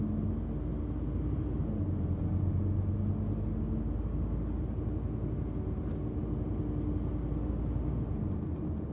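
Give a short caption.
Interior noise of a Scania OmniCity single-deck bus: the diesel engine and drivetrain running with a steady low hum, its pitch shifting now and then as the bus moves through traffic.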